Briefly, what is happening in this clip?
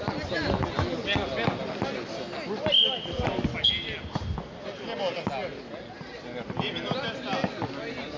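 A basketball bouncing and being dribbled during a streetball game, a run of short sharp impacts amid players' voices.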